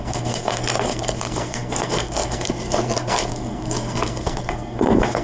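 Scissors cutting through a plastic courier mailer bag, the plastic crinkling as it is handled: a run of irregular snips and crackles, with a louder rustle about four and a half seconds in.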